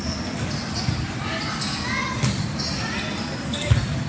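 Volleyballs thudding on a gym court, a few separate thumps, the loudest near the end, echoing in a large hall.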